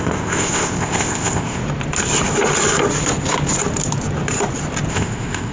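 Paper pages of a handmade junk journal being handled and turned: soft rustling with a few light clicks and taps, busiest about two seconds in and again briefly a little past the middle.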